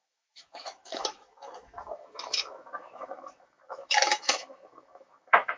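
Seasoning shaken from glass spice jars into a pot of cream sauce: a run of crisp, irregular rattling shakes, loudest about three and a half seconds in, then a single sharp knock near the end.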